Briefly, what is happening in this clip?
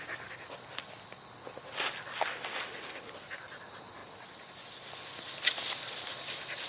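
A steady high-pitched drone of insects, with scattered rustles and crunches of dry pine needles and leaf litter under a puppy's paws as it steps and paws around a box turtle.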